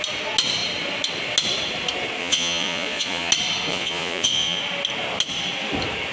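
Sharp metallic taps, about a dozen at an uneven pace, as a new axle oil seal is driven into the Maruti Suzuki Super Carry's rear axle housing with a metal drift.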